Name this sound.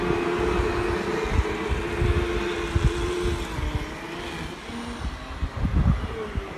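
vehicle engine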